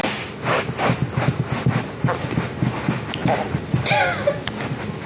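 Chihuahua puppy pouncing and pawing at a socked foot: a run of soft, irregular thumps and taps, with one brief high-pitched squeal about four seconds in.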